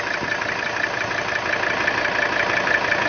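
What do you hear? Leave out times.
The five-cylinder diesel engine of a 1983 Mercedes-Benz 300TD idling steadily with a gentle purr.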